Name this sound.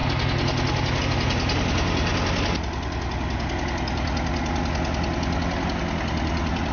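tractor engine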